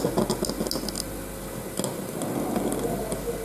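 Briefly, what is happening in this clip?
Pointed dip pen nib scratching on textured paper as copperplate strokes are written: faint fine ticks and scratches in two spells.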